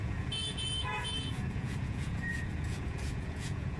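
Steady low rumble of road traffic, with a vehicle horn giving several quick high toots about half a second in.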